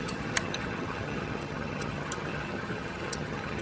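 Steady low background hum and hiss, with a few faint, light clicks scattered through it.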